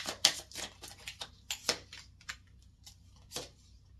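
Tarot cards being shuffled and handled by hand: a quick run of crisp card clicks for about two seconds, then a few scattered clicks as cards are set down on the table.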